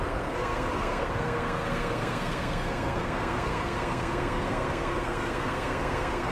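Case JX95 tractor's diesel engine running steadily under load while mowing, heard from inside the cab.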